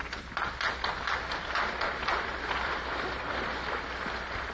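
Audience applause. It starts as a few separate claps, spreads into a steady patter of many hands, and thins out near the end.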